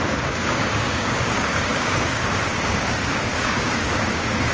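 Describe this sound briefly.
The Falls of Moness waterfall rushing as a steady, even roar of falling water.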